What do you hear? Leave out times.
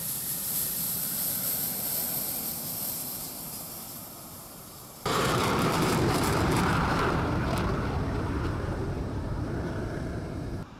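F-16 fighter jet engines on the takeoff roll, a loud rushing jet noise with a high whine, swelling and fading as jets pass. The sound changes abruptly several times.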